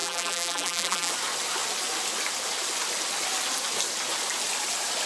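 Water rushing and splashing steadily, a dense even hiss of falling, flowing water.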